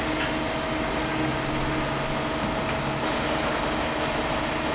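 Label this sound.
engine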